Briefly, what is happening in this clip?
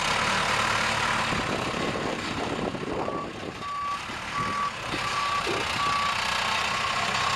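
Diesel engine of a 1995 Case 580 Super L backhoe (Case 4T-390) running steadily as the machine drives about.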